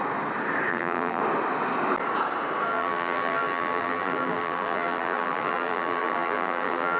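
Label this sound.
jet engine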